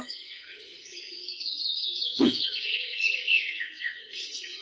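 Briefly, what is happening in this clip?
Birdsong with rapid chirping and, running through it, about five short sharp taps as small miniature railing pieces are set onto the model house.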